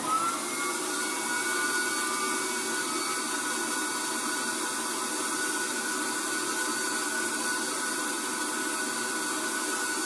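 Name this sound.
spray tan machine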